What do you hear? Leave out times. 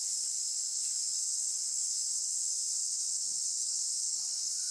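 A steady, high-pitched insect drone.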